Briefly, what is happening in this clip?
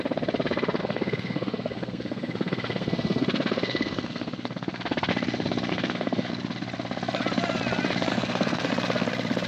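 Firefighting helicopter with an underslung water bucket flying low, its rotor and engine giving a steady drone.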